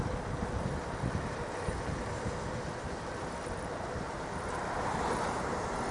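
Road traffic noise mixed with wind rumbling on the microphone of a moving bicycle. A vehicle grows louder towards the end.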